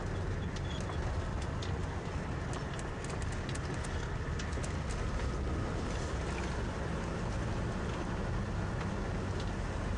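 Off-road car driving slowly over a rough unpaved road: a steady low engine and road rumble, with a run of sharp clicks and rattles a few seconds in.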